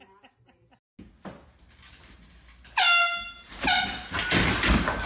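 Handheld air horn blasted twice, about a second apart: first a long, piercing blast of under a second, then a shorter one, each opening with a slight downward bend in pitch. Loud, rough noise follows.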